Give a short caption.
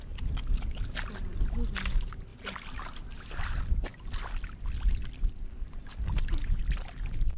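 Splashing and sloshing in shallow muddy water, with many irregular sharp splashes from fish being handled and rubber boots stepping through the mud, over a steady low rumble.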